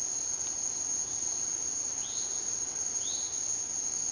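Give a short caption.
Steady, high-pitched chorus of insects trilling without a break.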